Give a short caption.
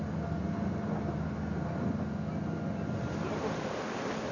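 Rigid inflatable boat under way at sea: a steady engine drone under rushing water and wind noise on the microphone.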